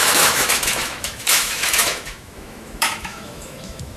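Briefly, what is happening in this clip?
Dishes being handled on a stone countertop: a few light clicks.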